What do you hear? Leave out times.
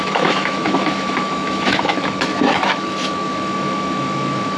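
Cardboard box flaps and paper rustling, with light clicks and knocks of plastic pump parts being handled as an outboard water pump kit is unpacked.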